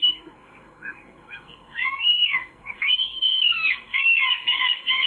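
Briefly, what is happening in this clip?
Birds chirping.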